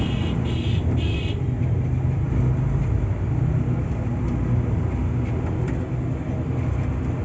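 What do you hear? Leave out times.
A moving NBSTC bus heard from inside: a steady engine and road rumble.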